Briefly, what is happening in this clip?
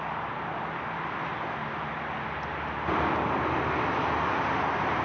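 Steady outdoor ambient noise with no clear single source.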